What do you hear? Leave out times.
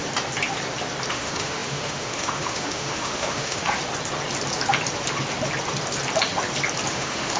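Steady rain hiss, with scattered sharp clicks and knocks from a small open wood fire as sticks are fed into it.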